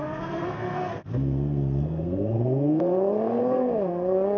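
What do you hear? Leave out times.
High-performance sports car engines accelerating hard in a run of short clips joined by abrupt cuts, about five cars in turn, each a climbing engine pitch broken by gear changes. The first is a Ferrari 599 GTO's V12 pulling away.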